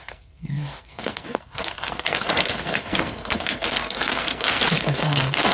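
Packaging crinkling and rustling as a gift is unpacked by hand. It starts about one and a half seconds in as a busy run of small crackles.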